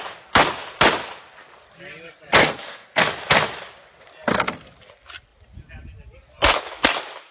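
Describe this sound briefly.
Gunshots from a 3-gun competitor's firearms during a timed stage: quick strings of two to five shots separated by short pauses.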